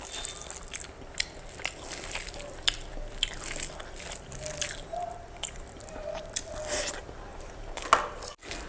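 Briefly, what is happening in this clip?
Close-miked eating by hand: fingers squishing and mixing rice soaked in kadhi, and wet chewing and lip smacks on mouthfuls of it, with many short sharp clicks.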